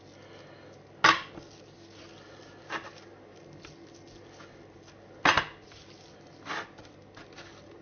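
A piece of pork fat (salo) knocking against a plastic cutting board as it is turned and pressed while salt and spices are rubbed in. There are four sharp knocks: the loudest about a second in and about five seconds in, and lighter ones between them and near the end.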